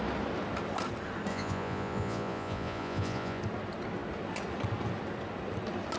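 Badminton rally: rackets striking the shuttlecock, a series of sharp pops one to two seconds apart, loudest about a second in and near the end, over a faint steady arena background.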